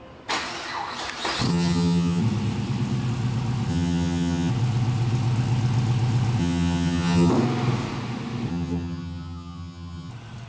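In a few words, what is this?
car engine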